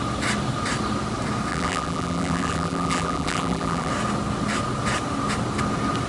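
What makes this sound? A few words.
paintbrush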